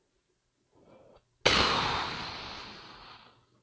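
A person's short breath in, then a long, heavy sigh blown out close into the microphone. The sigh starts suddenly and loud and fades away over about two seconds.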